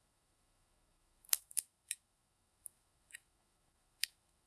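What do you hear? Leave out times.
Roasted chestnut shell cracking and being peeled by fingers: a run of short, sharp snaps of the brittle shell, about eight in all.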